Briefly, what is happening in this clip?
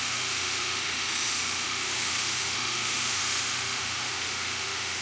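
Steady mechanical hum with several fixed tones under an even hiss.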